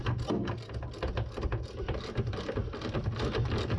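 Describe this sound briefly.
Ratchet wrench clicking as the pedal assembly's mounting bolts are tightened.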